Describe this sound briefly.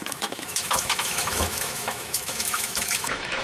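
Steam iron pressed over fabric on an ironing board.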